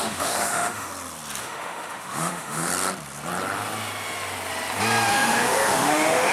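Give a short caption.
Rally cars sliding through a gravel slalom turn one after another. First a BMW 3 Series saloon's engine revs hard up and down in quick swings.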